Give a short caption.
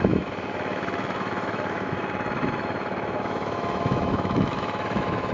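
Kubota ZT155 single-cylinder diesel engine on a two-wheel walking tractor, running steadily as it pulls its steel cage wheels through a flooded paddy field.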